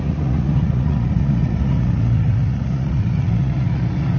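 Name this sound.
truck engine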